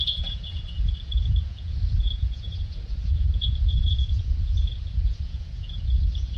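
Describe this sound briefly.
Outdoor ambience of insects chirping in a high, pulsing trill that fades in and out, over a low rumble.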